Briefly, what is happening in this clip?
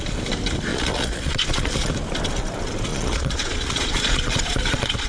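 Fuji Addy One.5 mountain bike riding fast down a dirt forest trail: knobby tyres rumbling over loose dirt and leaves, with constant small rattles and knocks from the bike, and wind buffeting the microphone.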